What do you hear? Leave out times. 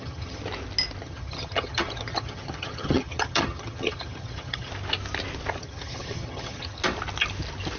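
Close-miked eating sounds: chewing of steamed siomai dumplings, with irregular wet mouth clicks and smacks over a faint steady low hum.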